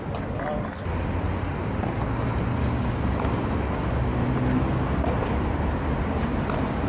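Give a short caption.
Tennis ball struck by rackets in a clay-court rally.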